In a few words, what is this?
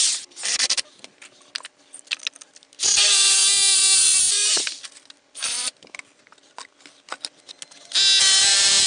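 power drill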